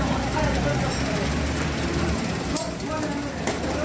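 Busy market food-stall ambience: indistinct voices over a steady low rumble, with a couple of sharp metallic clicks of a steel ladle against the karahi wok as mutton karahi is stirred, the second near the end.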